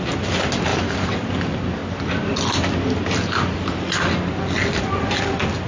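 Popcorn being picked up by mouth from a sheet of newspaper and chewed: faint, irregular soft crunches.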